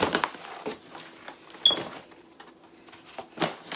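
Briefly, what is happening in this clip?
Cardboard packaging being handled and opened: scattered knocks, scrapes and rustles of cardboard.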